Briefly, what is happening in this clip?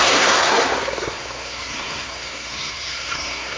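Night ambience of crickets and frogs: steady high insect trills throughout.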